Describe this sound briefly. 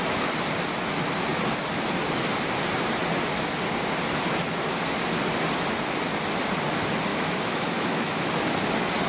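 Heavy rain pouring down steadily on garden foliage: a dense, even hiss with no single drops standing out.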